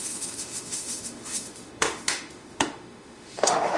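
Seasoning shaker rattling as spice is shaken out over ground meat for about two seconds, then three sharp clicks and a short rustling burst near the end.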